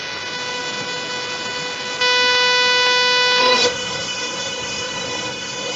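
A faint, steady electrical buzz with a stack of overtones on the audio line, which grows louder for about a second and a half in the middle.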